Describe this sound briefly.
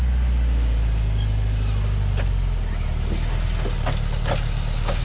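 Toyota 4x4 rock crawler's engine revving up and down at low speed as it climbs a rock ledge, its pitch rising and falling several times.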